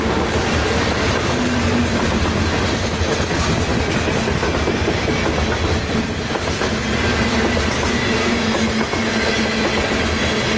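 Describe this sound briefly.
Coal hopper cars of a long freight train rolling past: a steady rumble of steel wheels on rail with clickety-clack over the rail joints.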